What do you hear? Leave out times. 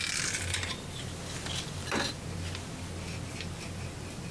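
Stopper being worked out of a glass whisky bottle by hand: first a faint rubbing.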